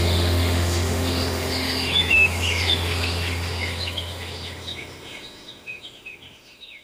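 Background track of small birds chirping over a low steady hum, fading out gradually to silence near the end.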